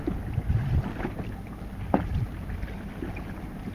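Wind buffeting the microphone over choppy sea, with small waves slapping and splashing against a small boat's hull; one sharper slap about two seconds in.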